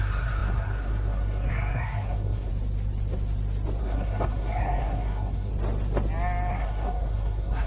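Sheep bleating: four separate calls a second or two apart, over a steady low hum.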